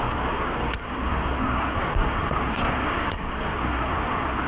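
A handful of short, sharp taps, about five in a few seconds, over a steady background hiss: a fingertip tapping on a smartphone's touchscreen.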